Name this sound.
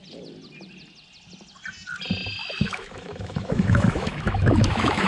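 paddle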